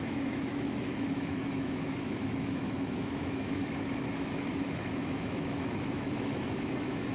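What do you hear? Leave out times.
Freight train passing close through a station.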